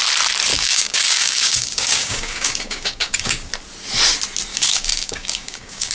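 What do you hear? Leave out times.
Foil wrapper of a Panini Prizm basketball card pack crinkling and tearing as it is ripped open by hand.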